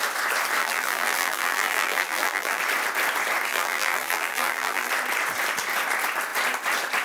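Audience applauding, a dense steady clapping that cuts off abruptly at the very end.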